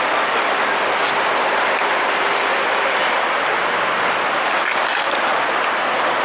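Steady outdoor street noise, wind and passing traffic, with a few faint clicks about four and a half seconds in.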